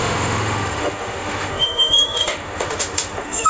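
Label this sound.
motor scooter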